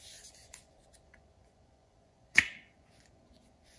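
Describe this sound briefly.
Hands handling a Wera Tool-Check Plus plastic bit-and-socket case: faint rubbing and small clicks of plastic and metal bits.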